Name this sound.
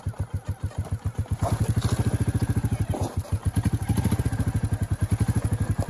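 motorcycle engine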